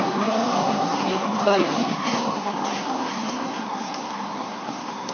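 Steady outdoor rushing noise that slowly fades away, with one short call falling in pitch about one and a half seconds in.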